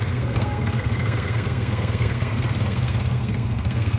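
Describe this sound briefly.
ATV quad-bike engine running steadily while riding, an even low drone throughout.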